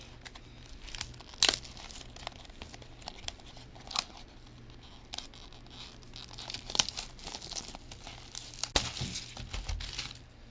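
Clear plastic shrink wrap being torn off a cardboard trading-card box and crumpled: crinkling and tearing with a few sharp clicks.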